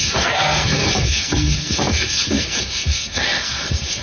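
Whiteboard eraser rubbing across a whiteboard, wiping off marker writing in quick, repeated strokes.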